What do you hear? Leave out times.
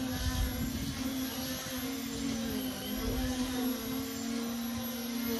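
Concrete-pour machinery running steadily, with the concrete pump's hose discharging onto the slab and a poker vibrator working in the fresh concrete. It makes a steady buzzing hum, with irregular low rumbles as the concrete surges out.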